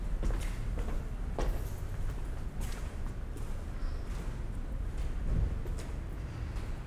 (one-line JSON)
{"title": "stairs, Via Giacomo Ciamician, Trieste, Italy - street walk", "date": "2013-09-07 15:55:00", "description": "day walk in Via Giacomo Ciamician, down the stairs into Via del Capuano\n(SD702, DPA4060)", "latitude": "45.65", "longitude": "13.77", "altitude": "34", "timezone": "Europe/Rome"}